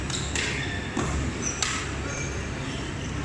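Badminton hall sounds: a few sharp cracks of rackets striking shuttlecocks, the loudest right at the start, with brief high squeaks of shoes on the court floor over a steady low hum of the large hall.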